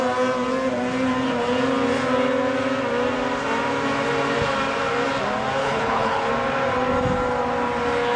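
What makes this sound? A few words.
snowmobile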